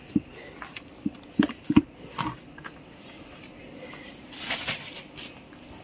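A hand picking through a plastic bucket of small wet freshly caught river fish: a few short, soft wet clicks and slaps in the first two and a half seconds, then a brief rustle about five seconds in.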